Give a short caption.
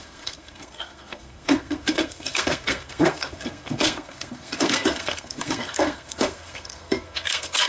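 Hand tools and metal parts clicking and clinking during motorcycle reassembly.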